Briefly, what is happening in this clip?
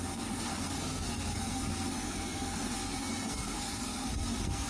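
Standing LMS Royal Scot class 4-6-0 steam locomotive No. 46100 'Royal Scot' hissing steam steadily, with a low rumble underneath.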